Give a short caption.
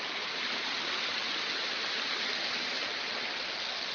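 Mountain stream rushing over rock slabs and down a small waterfall.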